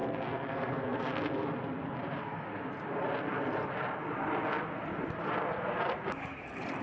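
Eurofighter Typhoon's jet engines running loud and steady as the fighter flies overhead in a display.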